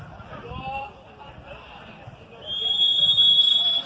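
Referee's whistle blown once, a steady high tone lasting about a second and a half near the end, signalling that the penalty kick may be taken. Faint voices are heard before it.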